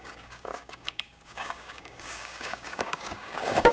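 Long cardboard box being pulled open by hand: cardboard flaps rustling and scraping, with small clicks. Near the end come a few louder knocks and scrapes with a brief squeak.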